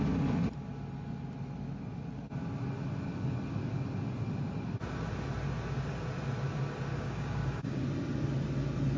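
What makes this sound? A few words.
room hum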